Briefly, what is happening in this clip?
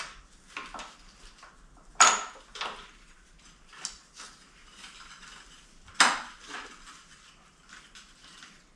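Tools being worked on a dirt bike during disassembly.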